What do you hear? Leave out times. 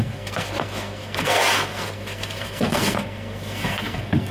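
Unpacking and handling of a desoldering station.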